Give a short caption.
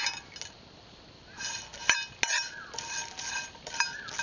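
Steel ladle scraping and clinking against an iron kadai while small dried fish are stirred and roasted in it over a wood fire, many strokes in a row, the pan ringing with a clear tone after many of them.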